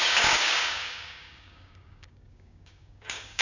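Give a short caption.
Ridgid cordless impact driver driving metal screws into the corner of an aluminium gangway frame, hammering in several short bursts, each trailing off with echo.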